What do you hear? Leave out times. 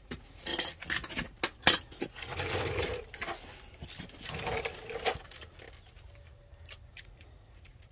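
Hand tools clinking and clicking on metal in an irregular series of sharp clinks, with a few brief rattling stretches, as a Loctite-coated caliper bracket bolt on a Ford F-350's rear brake is worked loose.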